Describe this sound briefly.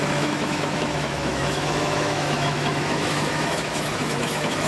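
Komatsu D61PXi-23 crawler bulldozer working on gravel: its diesel engine runs steadily, with the pitch shifting now and then, while the steel tracks clatter and squeak continuously.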